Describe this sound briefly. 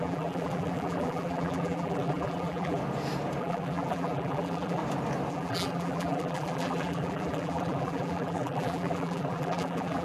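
Steady running noise of a diesel limited express train heard from inside the passenger car: engine and wheels on the rails at a constant level, with a few faint clicks.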